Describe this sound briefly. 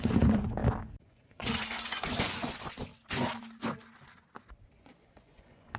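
A car tyre rolling over and crushing objects on asphalt.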